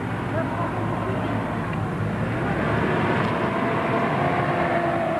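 First-generation Mitsubishi Pajero driving on beach sand, its engine and tyres growing louder about halfway through as the SUV approaches and passes close by.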